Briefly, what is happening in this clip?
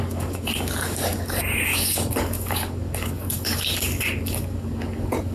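Close-miked chewing of a mouthful of cheese-filled sausage: soft, wet mouth clicks and smacks.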